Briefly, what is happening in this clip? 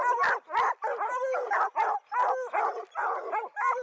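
Several hunting dogs barking in a fast, unbroken chorus while they jump at the base of a tree: treed barking, the sign that they have a bear up the tree.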